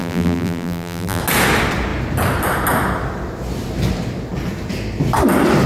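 Table tennis ball hits: a sharp single click about one and a half seconds in and a few fainter ones, then a quick run of ball-on-bat and ball-on-table clicks near the end as a rally gets going.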